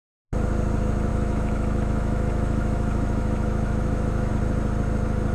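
2004 Volkswagen Passat's 1.8-litre turbocharged four-cylinder engine idling steadily, heard at the tailpipe. The sound cuts in abruptly about half a second in. The car has an exhaust leak, which the owner suspects fills the cabin with fuel and exhaust smell at long idles.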